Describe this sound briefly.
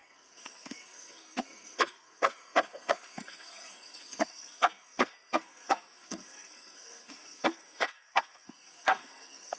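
Large knife striking and splitting bamboo poles.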